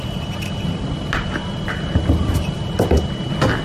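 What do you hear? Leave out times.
Hands handling pie dough and a small fluted metal tart tin on a silicone baking mat: soft scrapes and rustles with scattered light taps and clicks as the tin and dough are moved and pressed. Under it runs a steady low hum with a faint steady high whine.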